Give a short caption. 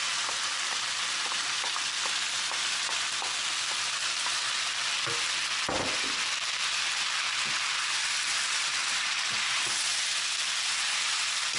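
Chicken, vegetables and noodles sizzling in a hot frying pan while a wooden spatula tosses them.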